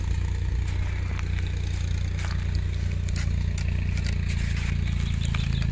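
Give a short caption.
Koi fish (climbing perch) being cut and scraped with a blade: scattered scrapes and sharp clicks over a steady low rumble.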